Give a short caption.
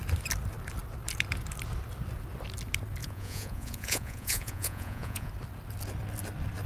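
A person eating close to the microphone: chewing and biting, with many irregular sharp mouth clicks and smacks, over a steady low rumble.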